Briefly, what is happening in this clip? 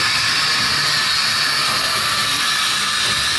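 Model Power D&RG Bumble Bee HO-scale electric model train running on its track: a steady whirring hiss from the small motor and wheels on the rails, swelling and fading slowly.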